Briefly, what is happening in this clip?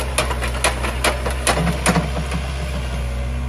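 Mini excavator's diesel engine running steadily.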